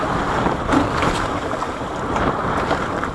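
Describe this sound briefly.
Wind buffeting the microphone and sea noise aboard a charter boat in choppy water, rising and falling, with scattered small knocks.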